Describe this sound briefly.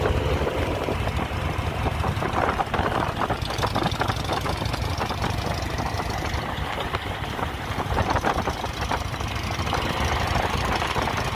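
Harley-Davidson Road Glide's V-twin engine running as the motorcycle is ridden at low speed, its note rising and falling with the throttle.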